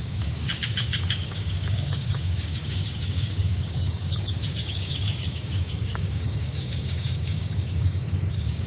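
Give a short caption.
Insects trilling: a steady, high-pitched, rapidly pulsing chirr that never lets up, over a low steady rumble.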